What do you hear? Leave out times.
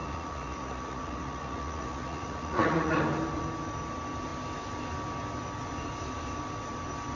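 KONE MonoSpace machine-room-less traction lift travelling upward at its rated 1.75 m/s, heard from inside the car. It gives a steady running hum with a constant high whine.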